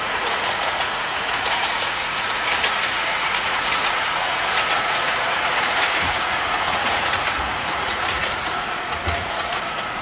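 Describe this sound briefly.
HO-gauge model electric train running on its track: steady rolling noise with a whine from its motor, driven by a microcomputer PWM controller that makes the motor itself reproduce a real train's drive sound.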